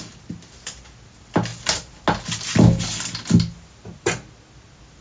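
A knife cutting through a block of butter on its wrapper on a kitchen worktop, heard as scattered taps and knocks with wrapper rustle. The loudest knock comes near the middle, and there is a sharp click about four seconds in.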